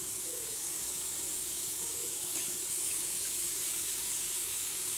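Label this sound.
sizzling food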